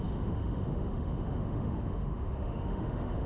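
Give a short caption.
Steady rush of airflow on the microphone of a rigid-wing hang glider in gliding flight at about 30–34 mph.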